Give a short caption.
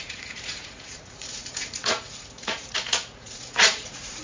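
Plastic fidget-toy packaging and toys being handled, crinkling and crackling in a few sharp bursts.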